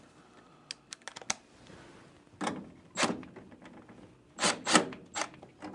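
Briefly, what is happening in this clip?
Hands handling furnace parts: scattered small clicks and a few louder knocks as a rubber drain hose and fittings on the furnace's collector box are moved about.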